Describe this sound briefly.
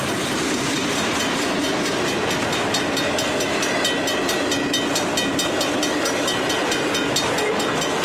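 Freight train's multilevel autorack cars rolling past close by: a loud steady rumble and rattle of steel wheels on rail, with a regular clicking and a thin steady high tone running through it.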